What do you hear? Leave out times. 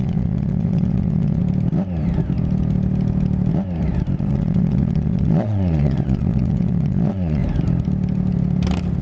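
Motorcycle engine running at steady cruising revs.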